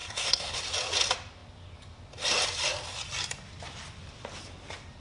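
Engine oil dipstick of a VW Beetle 2.0 L being wiped with a shop towel and slid into and out of its tube: two bursts of rubbing and scraping, the second starting a little over two seconds in.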